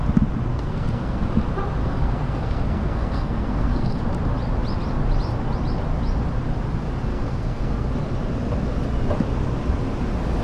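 Steady outdoor background rush, like passing traffic and wind on the microphone, with a short run of quick high chirps about three and a half to six and a half seconds in.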